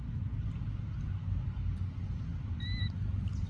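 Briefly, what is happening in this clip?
Two short, high, squeaky animal calls.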